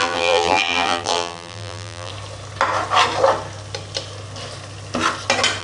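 Slotted steel spatula stirring and scraping quail pieces through thick masala in an aluminium pressure cooker, in irregular strokes against the pot, as the masala sizzles.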